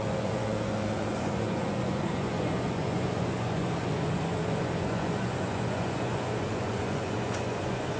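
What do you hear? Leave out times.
Steady in-flight noise inside an Airbus A330 cockpit: an even rush of airflow and air conditioning over a low steady hum with a few faint constant tones.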